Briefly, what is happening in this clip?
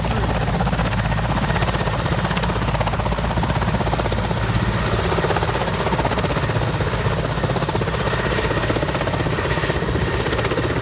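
Mil Mi-17 military helicopter running at take-off power, its main rotor and turbine engines loud and steady as it lifts off the ground and climbs.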